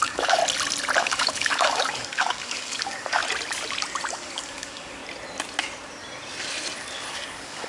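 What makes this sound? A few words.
water splashing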